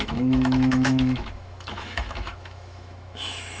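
Computer keyboard typing: a quick run of keystrokes in the first two and a half seconds as a search query is typed. Over the first keystrokes a man holds a drawn-out hesitant "euh" for about a second.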